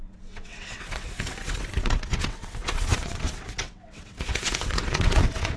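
Paper rustling and crinkling as it is handled, in two spells with a short lull about three and a half seconds in.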